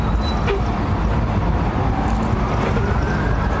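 Street traffic with a steady low rumble, and a passing vehicle whose faint whine rises in pitch over the second half.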